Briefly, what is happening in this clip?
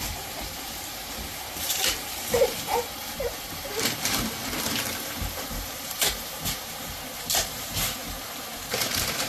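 Kitchen cookware clinking and clattering at a gas stove: scattered sharp knocks of pans, lids and utensils.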